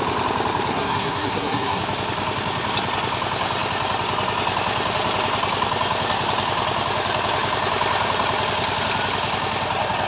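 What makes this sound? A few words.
power tiller engine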